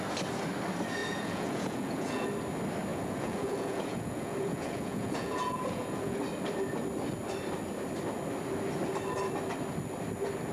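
Passenger train coaches running round a curve, heard from an open carriage window: a steady rumble of wheels on rail with scattered clicks over rail joints and brief high squeals from the wheel flanges.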